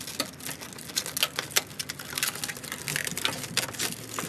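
Irregular small clicks, taps and rustling as hands work behind a car's front bumper beam, handling a plastic block-off plate and its nuts, bolts and washers.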